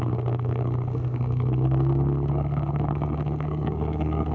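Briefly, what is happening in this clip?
A vehicle's engine running while driving, heard from inside the cabin, with steady road and tyre noise on a wet road.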